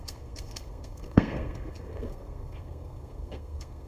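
A single sharp shotgun shot about one and a half seconds in, over a low steady rumble, with faint scattered clicks.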